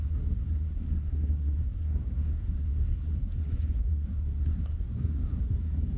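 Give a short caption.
Strong wind buffeting the microphone: a loud, steady low rumble that gusts up and down.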